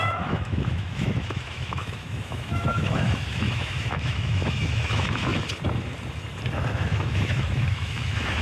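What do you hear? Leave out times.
Mountain bike being ridden down a rough dirt trail: continuous rumble and rattle of the tyres and bike over the ground, with jolts and clatters throughout.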